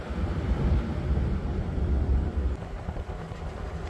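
Wind buffeting the microphone, a loud irregular low rumble, over the drone of a ferry's engines as it crosses the water.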